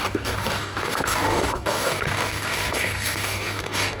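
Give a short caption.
Thick brown packaging paper rustling and crinkling as hands fold and crease it into a paper bag, with a few light taps.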